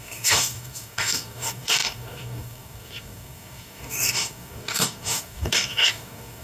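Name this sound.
trading cards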